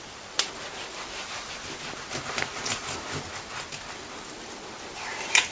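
Kitchen knife cutting into a pike tail on a wooden cutting board while filleting it. Faint scraping and slicing with small scattered clicks, a sharp click under half a second in and a louder knock near the end.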